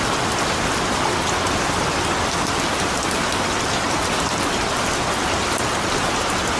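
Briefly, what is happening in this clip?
Steady rain noise with scattered drop ticks, an even wash that stays level throughout: a rain track of the kind used to cover the affirmations in a subliminal recording.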